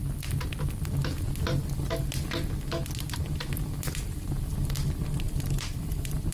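Scattered sharp clicks and light taps of kitchen utensils against a container, a few ringing briefly in the middle, over a steady low hum: blended curry paste being scraped out into a bowl.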